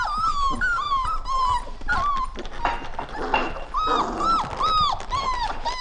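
Labrador puppies whimpering and whining in a rapid string of short, high cries, each rising then falling in pitch, with a brief lull about halfway. The puppies are nervous at their first climb over an obstacle, a rolled-up rug.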